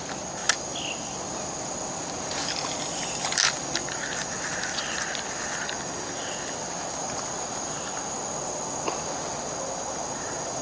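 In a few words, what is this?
insects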